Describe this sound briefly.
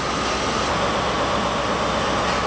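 Steam locomotive 46233 Duchess of Sutherland, an LMS Princess Coronation Class pacific, hissing loudly with steam while at the platform.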